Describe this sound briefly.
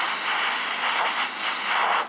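Hissing flame of a homemade blow torch on a magnesium ribbon as the ribbon ignites and burns.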